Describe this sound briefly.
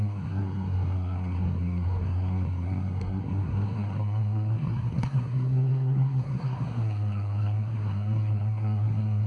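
Scania DC13 13-litre inline-six diesel of a Scania K440IB coach, heard from inside the passenger cabin while driving. The low engine note rises and falls several times as speed changes, over steady road noise.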